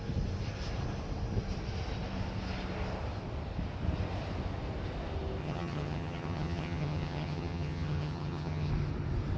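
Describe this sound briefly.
CFM56-7B turbofan engines of Boeing 737-800 airliners at taxi power: a steady, loud jet engine noise with a low, even hum underneath.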